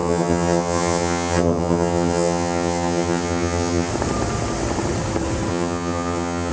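Bellagio fountain water jets rushing and spraying, a loud steady hiss of water shooting up and falling back into the lake. A sharp bang about one and a half seconds in as jets fire.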